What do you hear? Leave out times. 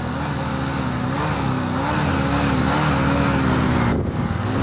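Kubota compact diesel tractor and two small single-cylinder Hero Splendor Plus motorcycle engines running hard under load together, pulling against each other.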